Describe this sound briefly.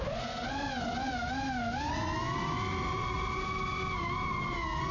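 FPV racing quadcopter's brushless motors whining at high speed.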